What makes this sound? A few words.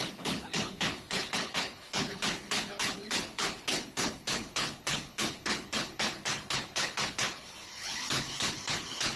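hammer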